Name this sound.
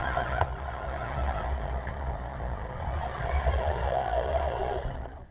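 bicycle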